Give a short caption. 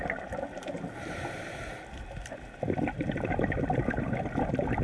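A diver breathing underwater through a regulator.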